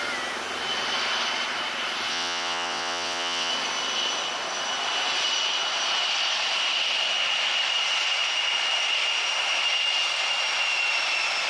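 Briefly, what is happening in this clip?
Twin rear-mounted turbofans of a Challenger 850 business jet (CRJ200 airframe) on landing.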